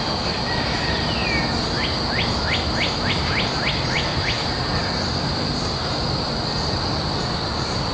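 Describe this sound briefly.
Outdoor ambience: a steady high-pitched insect drone over a low background rumble.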